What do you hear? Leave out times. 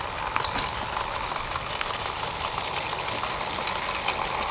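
Radio-controlled Swift Sixteen Tin Turtle model locomotive running steadily with a train of wagons in tow, a continuous running sound with scattered sharp clicks from the wheels on the track.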